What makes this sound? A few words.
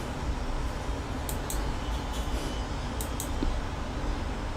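computer mouse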